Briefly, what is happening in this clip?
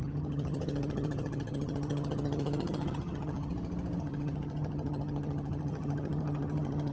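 Small passenger ferry boat's engine running steadily, heard from on board.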